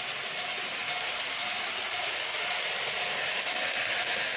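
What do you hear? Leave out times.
KATO model trains running along the track.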